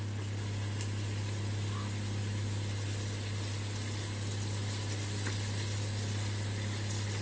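A steady low hum under a soft even hiss of peas and tomato masala frying in a kadhai.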